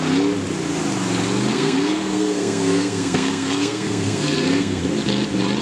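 Pickup truck engine revving up and down repeatedly under load while its wheels spin through deep mud.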